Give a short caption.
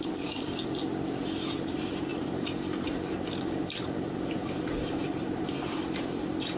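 A person faintly chewing a bite of sauced chicken wing, with scattered soft clicks and smacks of the mouth, over a steady low hum.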